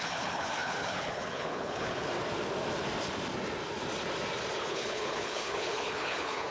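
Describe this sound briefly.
Jet engines of a Boeing 767 airliner on landing approach.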